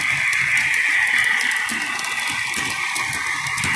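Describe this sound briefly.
HO scale model train cars rolling past on the track: light, irregular clicking of small wheels over rail joints, with a steady high whine that swells and fades.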